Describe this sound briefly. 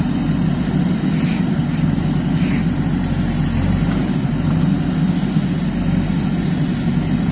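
JCB 3DX backhoe loader's diesel engine running steadily under load while the backhoe arm digs and scoops soil.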